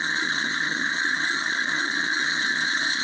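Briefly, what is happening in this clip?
Gas engine of a 3100 PSI pressure washer running steadily at constant speed.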